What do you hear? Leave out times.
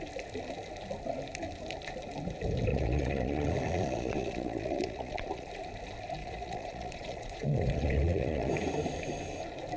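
Underwater bubbling of a scuba diver breathing out through a regulator.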